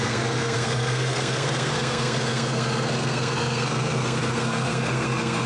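Turbocharged diesel engine of a John Deere pro stock pulling tractor running at a steady idle at the starting line, a deep, even drone that holds one pitch.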